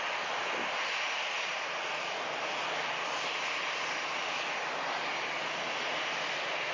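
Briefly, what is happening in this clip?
Airbus A380 jet engines during a low pass overhead: a loud, steady rush of jet noise that does not let up.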